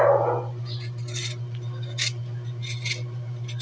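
Kitchen knife shaving the skin off a raw sweet potato: a few faint, short scraping strokes over a steady low hum.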